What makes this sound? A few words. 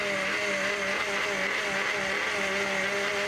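blender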